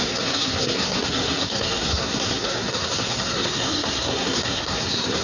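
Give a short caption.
Ford Fusion V6 engine running at idle, a steady hiss with light irregular ticking over it; the engine is overheating, vapour rising from the coolant side of the bay.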